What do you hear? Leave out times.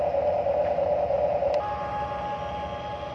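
Huina radio-controlled toy excavator working, a steady whir from its electric motors and gearboxes as the boom and arm lift. The whir breaks off and changes note several times, with a few sharp clicks from the gears.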